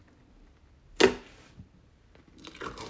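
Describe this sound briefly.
Fluffy slime being poked and pulled by hand.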